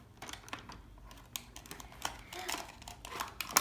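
Plastic toy toilet being handled and opened: irregular small clicks and taps of its plastic lid and parts against the cardboard box.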